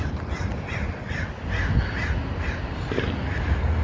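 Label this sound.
crow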